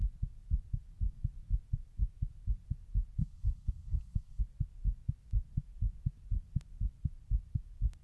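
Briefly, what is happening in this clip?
A person's heartbeat recorded close up, beating fast and steadily as a quick, even train of low thuds.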